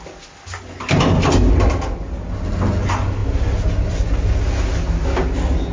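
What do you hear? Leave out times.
Old ZREMB elevator's doors being handled: a few clicks.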